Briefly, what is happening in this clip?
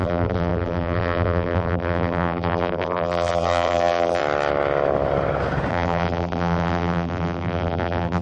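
Propeller-driven aerobatic biplane flying overhead, its piston engine droning steadily.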